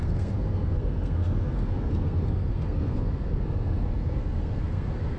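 Steady road and engine noise inside a minivan's cabin at highway speed: a constant low rumble with tyre hiss and a few faint ticks.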